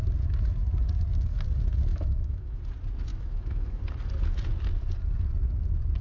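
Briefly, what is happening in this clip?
A 2004 Cannondale F400 mountain bike rolling along a canal path. The tyres and ride make a steady low rumble, with scattered small clicks and ticks from grit and the bike.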